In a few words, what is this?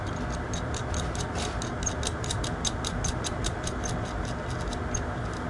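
board holder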